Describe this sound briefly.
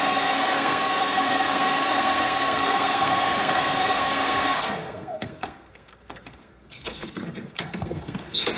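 Handheld hair dryer running steadily with a motor whine.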